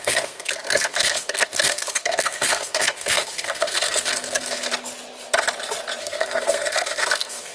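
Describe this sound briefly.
Socket ratchet clicking in quick runs as 13 mm bolts are undone from a steel exhaust-to-chassis bracket, with small metal clinks of tool and bracket.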